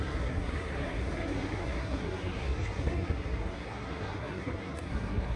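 Steady low rumble of outdoor city street ambience, with no distinct events standing out.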